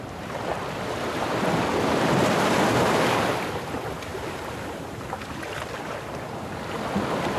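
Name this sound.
ocean waves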